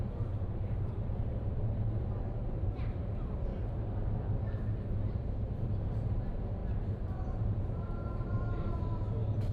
in the station platform, Station information broadcast, The train passed
Taoyuan City, Taiwan, 22 December 2017